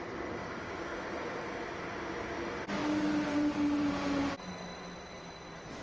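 Double-deck commuter train hauled by a red SBB electric locomotive arriving at an underground platform, its steady rumble echoing off the station walls. About halfway through, a louder hiss with a held low tone lasts for about a second and a half, then drops back.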